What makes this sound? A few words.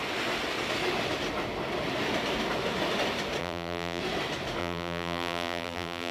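train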